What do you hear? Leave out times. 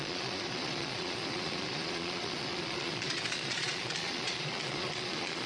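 Perkins 4006 six-cylinder diesel generator engine running steadily at load speed with its injector timing set wrong.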